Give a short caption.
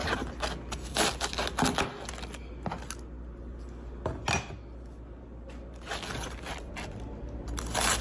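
A broad cleaver-style knife shredding a wedge of cabbage on a cutting board. Irregular runs of quick, crisp cuts crunch through the leaves and knock on the board.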